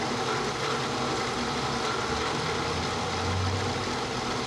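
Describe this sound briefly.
A few sharp clicks and knocks.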